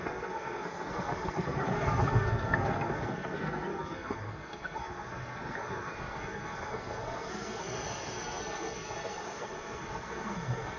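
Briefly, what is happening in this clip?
Scuba diver breathing through a regulator underwater.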